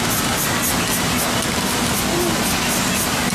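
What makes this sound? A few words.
spray can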